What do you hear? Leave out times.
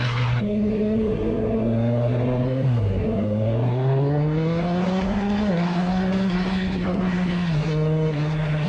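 Yamaha MT-09's inline three-cylinder engine heard from on board.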